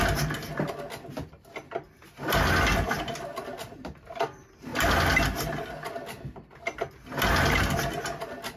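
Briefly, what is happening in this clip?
Ski-Doo Formula MX's Rotax two-cylinder two-stroke engine cranked with the recoil pull-starter.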